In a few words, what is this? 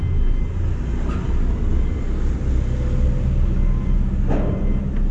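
truck engine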